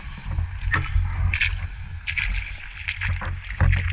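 Creek water lapping and gurgling against a GoPro's waterproof housing set at the waterline, heard through the housing as a steady low rumble with scattered sharp ticks and knocks, the strongest knock near the end.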